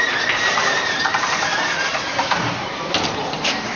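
Otis Series 1 elevator machinery running with a high whine that slides slightly in pitch and fades out about two seconds in, followed by a couple of sharp mechanical clicks.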